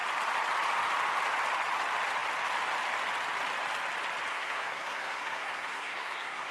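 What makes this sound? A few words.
crowd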